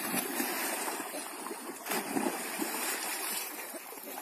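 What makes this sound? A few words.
water splashing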